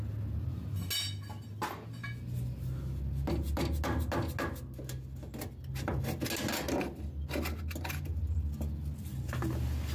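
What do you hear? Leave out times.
Metal clinking and clanking, many irregular knocks of metal parts or tools under the car, over a low steady hum.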